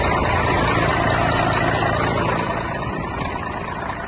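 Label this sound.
truck engine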